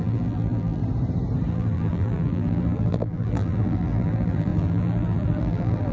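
Go-kart engines running steadily, a dense low motor rumble, with two sharp clicks a little after the middle.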